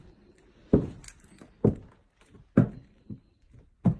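Footsteps on bare wooden floorboards: four dull thuds about a second apart.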